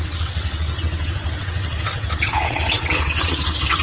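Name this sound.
pouring liquid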